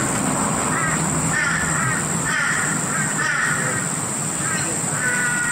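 A bird calling: four short calls roughly a second apart, then a longer, steadier call near the end, over a steady high-pitched drone.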